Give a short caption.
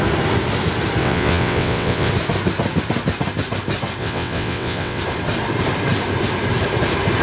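Freight train of open-top gondola wagons rolling past close by: a steady rumble of steel wheels on rail, with a rapid clickety-clack of the wheels over the rail joints.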